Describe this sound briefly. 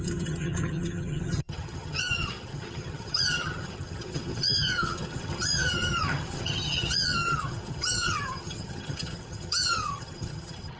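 A kitten meowing over and over.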